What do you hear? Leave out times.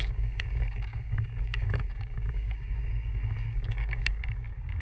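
A mountain bike riding a rough forest trail: a steady low rumble of wind and ground vibration on the mic, with frequent sharp clicks and rattles from the bike over bumps.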